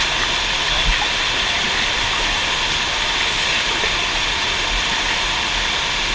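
Steady rushing of river water, with a single brief knock about a second in.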